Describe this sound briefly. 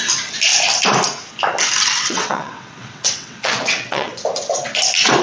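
Backgammon checkers clacking as they are moved and set down on the board, and dice rattled and thrown onto the board, a run of sharp irregular clicks and rattles.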